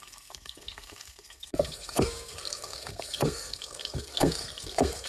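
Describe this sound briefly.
Cleaver chopping on a wooden block.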